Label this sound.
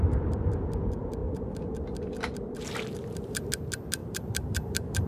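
pocket watch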